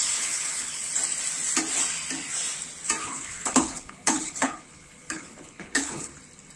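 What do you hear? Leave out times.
Raw chicken pieces sizzling in hot oil and onion-tomato masala in a stainless steel pot.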